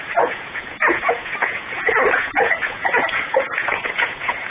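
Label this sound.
puppy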